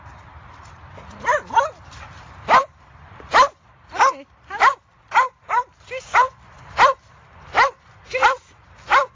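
A dog barking repeatedly: about a dozen sharp barks, starting about one and a half seconds in and coming a little more than one a second. Before the barking there is a soft rustle, like footsteps through dry fallen leaves.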